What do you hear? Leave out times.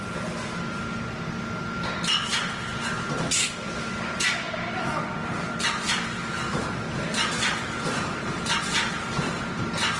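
Automatic wire mesh welding and bending machine running.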